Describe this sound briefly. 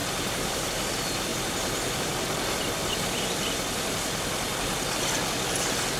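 Advancing 'a'ā lava flow and the vegetation it sets burning.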